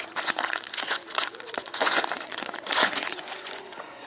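Shiny foil trading-card pack wrapper being torn open and crumpled by hand: a run of irregular crinkling crackles.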